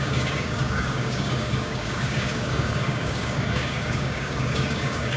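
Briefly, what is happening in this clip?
Bathtub tap running, water filling the tub with a steady rush.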